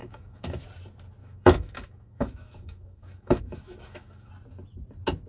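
Irregular sharp metal knocks and clunks, about eight of them with the loudest about a second in, as the upright column cover of an old bathroom scale is twisted and pulled loose from the mechanism and base.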